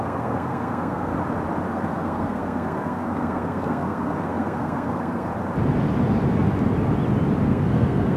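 Steady low outdoor rumble, like distant traffic, that grows louder and deeper about five seconds in.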